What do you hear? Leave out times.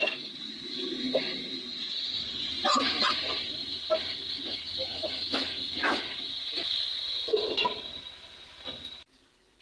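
Pork pieces sizzling as they fry in a pot, with the spatula scraping and tapping against the pot as they are stirred.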